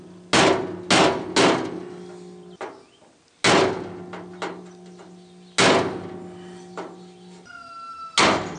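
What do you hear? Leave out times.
A hammer strikes a flat bar held against the bent chrome grille of a 1966 Chevy Biscayne, knocking the grille bars back into line.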